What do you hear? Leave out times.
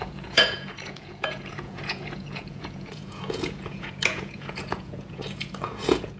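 Close-miked eating of bakso meatball soup: chewing, with a spoon clinking and scraping in a ceramic bowl and stirring through the broth.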